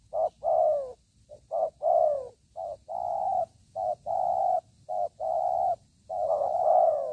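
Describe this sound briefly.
Spotted dove (tekukur) cooing over and over: low coo phrases follow one another with only short breaks between them.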